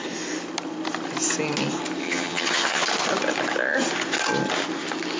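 Mountain House freeze-dried meal pouch being handled, crinkling with a scatter of small sharp clicks.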